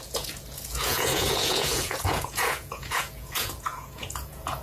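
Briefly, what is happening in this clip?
Eating sounds: a plastic spoon clicking and scraping against a plate as rice is scooped.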